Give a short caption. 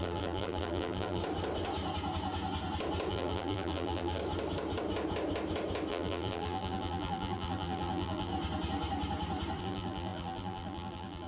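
C41 pneumatic forging hammer running, its ram striking a red-hot bar on the lower die in a rapid, steady train of blows as the bar is drawn out to a taper.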